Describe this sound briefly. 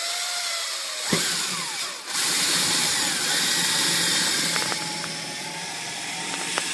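DeWalt cordless drill with a 5/16 inch bit drilling holes through the golf cart's body panel.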